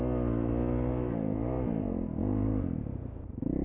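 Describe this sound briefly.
Honda CRF450RL's single-cylinder four-stroke engine under way on a dirt track, its pitch dipping and rising a few times with the throttle.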